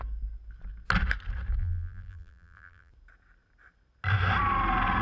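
Quadcopter drone handled and set down on shingle, with knocks and a clatter of pebbles about a second in, then its motors start up about four seconds in with an abrupt, loud, steady whine of several pitched tones.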